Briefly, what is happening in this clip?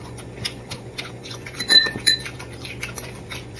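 Eating sounds.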